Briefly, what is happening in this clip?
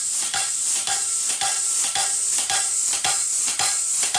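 Pneumatic post pounder hammering a steel T-post into the ground.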